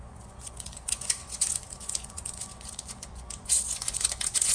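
Foil wrapper of a Pokémon trading-card booster pack crinkling as it is picked up and handled, a dense run of small sharp crackles from about half a second in.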